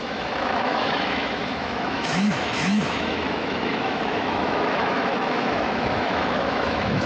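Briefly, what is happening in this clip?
Street noise of a protest with distant voices and shouts throughout.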